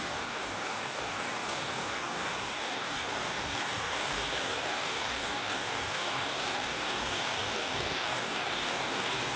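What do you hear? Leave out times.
Park fountain's water jets and cascading water wall splashing into the basin.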